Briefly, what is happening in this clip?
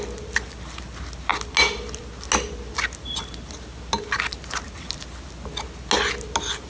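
A metal utensil stirring a thick, wet mix of melted butter, minced garlic, parsley and Parmesan in a bowl.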